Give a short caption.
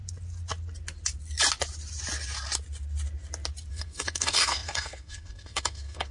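Paper backing being peeled and pulled off a roll of washi sticker tape by hand: a run of small clicks and rustles.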